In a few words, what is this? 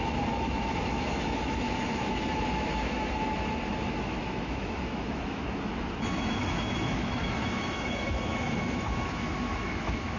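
train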